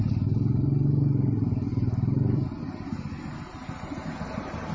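A motor vehicle engine running close by, loud for the first two and a half seconds and then fading away, leaving a steady hiss.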